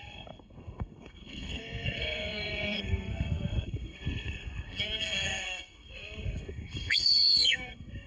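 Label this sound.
sheep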